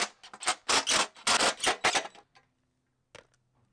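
Cordless impact driver running in several short hammering bursts over about two and a half seconds, torquing down the screws that hold a roof rack's crossbar to its windscreen. A single click follows near the end.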